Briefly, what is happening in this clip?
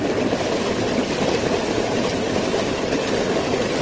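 Small rocky stream splashing and cascading over boulders: a steady, even rush of water.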